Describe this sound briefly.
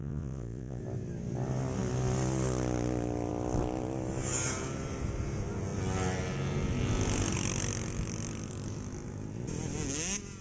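Small-engine race mopeds buzzing past one after another on a dirt track. Each engine note swells, rises and falls in pitch as it revs and goes by, several times over.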